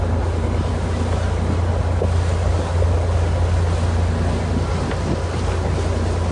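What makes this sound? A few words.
boat engine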